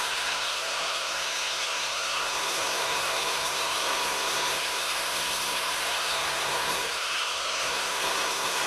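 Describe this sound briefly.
Angle grinder with a sanding disc running steadily against a steel weed-slasher blade, stripping its paint down to bare metal. The motor's whine dips briefly in pitch several times.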